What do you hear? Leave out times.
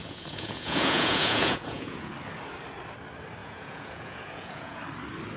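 Victor oxy-acetylene cutting torch with a scarfing tip hissing as it cuts the shipping container's corrugated steel wall.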